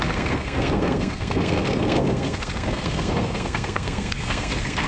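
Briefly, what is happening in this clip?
Mountain bike descending a rocky, leaf-strewn trail, heard from a handlebar-mounted action camera: wind buffets the microphone while the tyres run over stones and dry leaves and the bike rattles over the bumps.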